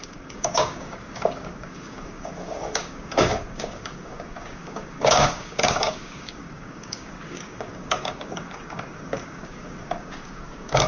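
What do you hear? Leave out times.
Hard plastic parts of a Teenage Engineering PO-80 Record Factory kit being handled and fitted together: irregular clicks, taps and knocks, a few of them sharp and loud.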